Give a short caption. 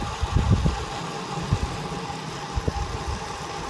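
Wind buffeting the microphone of a camera riding on a moving recumbent bicycle.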